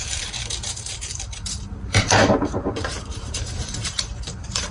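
Scissors cutting magazine paper, with light paper rustling and small clicks. A sharp double click a little past two seconds in is the loudest sound.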